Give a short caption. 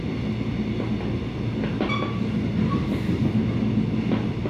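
Mugunghwa-ho passenger coach running at speed, heard from inside the carriage: a steady rumble of wheels on rail with scattered clicks and knocks.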